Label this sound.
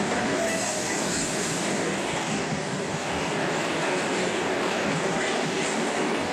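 passenger train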